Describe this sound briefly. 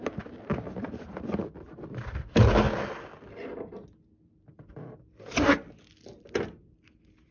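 A rubber balloon being handled and squeezed over a bowl, with rubbing and crinkling of the rubber and several sharp knocks, as its filling is emptied out into the bowl.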